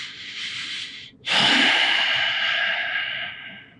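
A man breathing out hard into a close microphone, twice: one long breath of about a second and a half, then after a short pause a louder, longer sigh that fades away.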